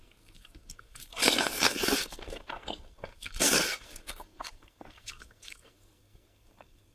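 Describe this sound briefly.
Close-miked eating: a person chewing and biting soft, saucy food.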